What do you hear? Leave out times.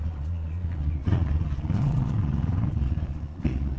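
Two dogs growling low and rough as they play-fight, the growl swelling and easing.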